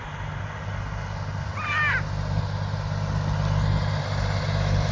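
International Harvester 244 compact tractor's three-cylinder diesel engine running steadily under load as it pulls a disk harrow, growing louder as it approaches. A brief high chirp about two seconds in.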